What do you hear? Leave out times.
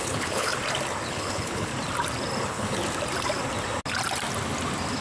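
Splashing in shallow muddy water as hands grab at thrashing catfish.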